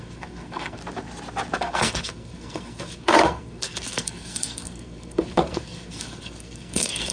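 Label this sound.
plastic wrapping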